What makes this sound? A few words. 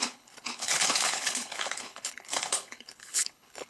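crisp bag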